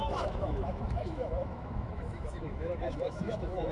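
Voices of players calling out across a football training pitch, over a steady low rumble.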